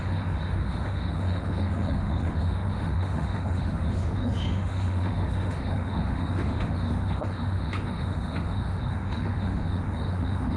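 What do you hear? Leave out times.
Backyard hens clucking softly now and then over a steady low hum.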